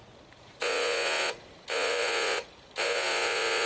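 A homebrew 555-timer VCO, an audible tuning indicator wired across a resistive antenna bridge's meter, sounds a steady buzzy tone in four bursts with short silent gaps between them as carrier is applied. The tone means the antenna coupler is not quite tuned up: the bridge is still showing a reading rather than a null.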